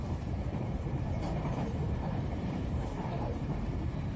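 JR Kyushu 817-series electric multiple unit running between stations, heard from inside the passenger car: a steady rumble of wheels on rail.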